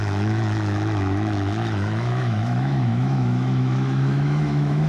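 Tractor engine running steadily under load, its pitch wavering slightly and rising a little about four seconds in.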